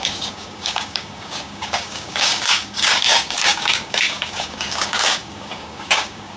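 Thin plastic packaging of Zuru Mini Brands miniatures crinkling and crackling as it is handled and opened, with irregular sharp clicks in short spells and pauses between.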